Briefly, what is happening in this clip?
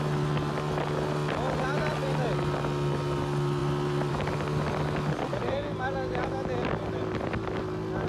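Honda motorcycle engine running steadily under way, with wind buffeting the microphone.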